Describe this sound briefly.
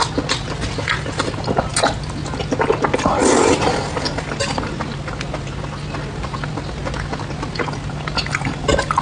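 Close-miked eating: wet chewing and slurping of soft, chewy food, with scattered sharp clicks of chopsticks against a metal bowl.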